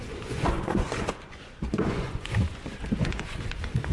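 Cardboard box and plastic-wrapped packing being handled and rummaged through: irregular rustling with scattered light knocks.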